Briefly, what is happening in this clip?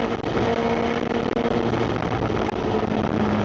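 Formula Vee's air-cooled Volkswagen flat-four engine heard from the cockpit at low revs.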